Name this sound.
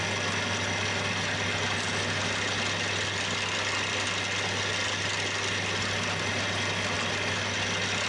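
milling machine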